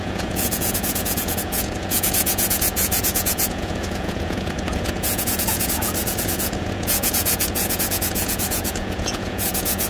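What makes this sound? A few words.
spray paint can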